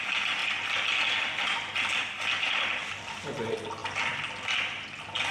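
Magnetic stirrer spinning a stir bar in a glass beaker of water, giving a steady swirling, sloshing liquid sound over a faint low hum; the dispersant powder is being stirred into solution.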